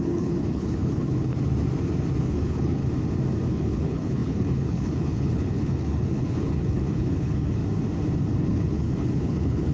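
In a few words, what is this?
jet engine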